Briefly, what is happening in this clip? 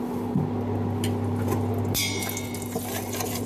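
Perforated steel skimmer clinking and scraping against a steel pan as lumps of ghee are pushed around to melt.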